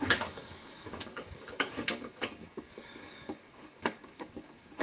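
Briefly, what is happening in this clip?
Screwdriver backing out the screws of a Square D breaker panel's steel faceplate: irregular metallic clicks and scrapes.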